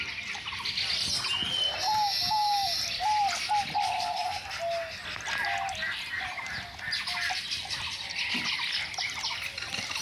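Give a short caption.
Birds chirping and calling, many at once.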